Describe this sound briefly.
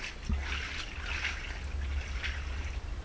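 Wellington boots wading through shallow floodwater: irregular splashing and sloshing, one step after another.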